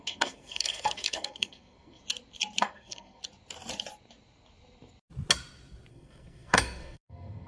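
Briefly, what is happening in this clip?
Metal clicks and clinks of a Honda motorcycle's fuel-tank cap being worked open, a quick run of small sharp strikes.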